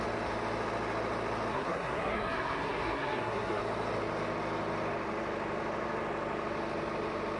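The diesel engine of a JCB 4DX backhoe loader runs steadily as the machine is driven slowly on light throttle. The engine note changes about five seconds in.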